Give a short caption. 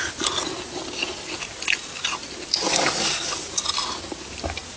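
Soft freezer frost being crunched and scraped close to the microphone, in irregular crackly bursts with a few sharp clicks.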